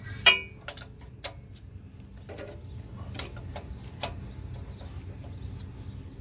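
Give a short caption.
Steel combination wrench clicking and clinking against a rusted nut as it is worked loose, with irregular light metal taps.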